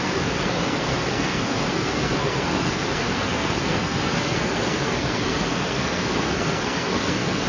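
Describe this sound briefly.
Water of a small creek running over rocks.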